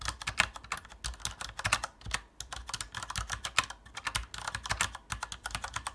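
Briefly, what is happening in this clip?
Computer keyboard typing sound.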